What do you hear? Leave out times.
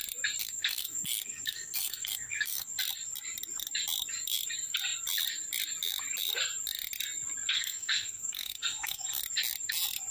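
Frogs and insects calling: a steady high-pitched insect tone under many quick, irregular clicking calls.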